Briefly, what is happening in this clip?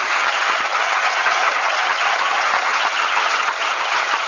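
Audience applauding, a dense, steady clapping from a roomful of people.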